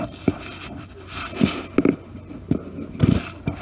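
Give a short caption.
Irregular scraping and rustling against cardboard, with scattered clicks and knocks.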